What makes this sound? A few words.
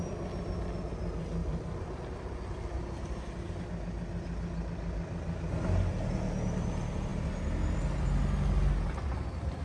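van engine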